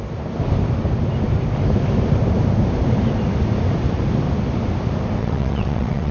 Nantian Coast Water Park, 台東縣達仁鄉台26線 - the waves
At the beach, Sound of the waves, Hiding behind the stone area, Birds
Zoom H2n MS+XY
28 March 2018, ~09:00